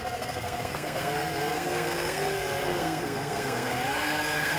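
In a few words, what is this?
ATV engine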